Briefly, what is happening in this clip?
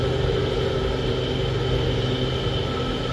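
Steady low hum and hiss with a few faint constant whining tones.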